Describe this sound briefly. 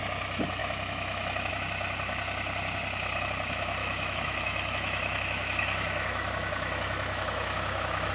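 Truck engine idling steadily, a low drone with an even pulse.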